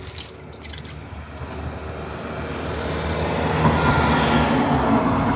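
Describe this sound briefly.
Old automatic transmission fluid pouring out of the open drain hole into a drain pan.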